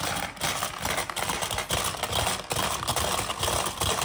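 Hungry frog tabletop game in play: a rapid, continuous plastic clatter as the players hammer the levers and the frogs' heads snap out after the plastic balls.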